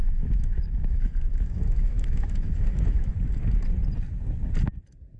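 Downhill mountain bike riding fast down a dirt trail, heard from the rider's action camera: wind buffeting the microphone, tyres rumbling over the dirt and the bike rattling with frequent sharp clicks. The sound cuts off suddenly about four and a half seconds in.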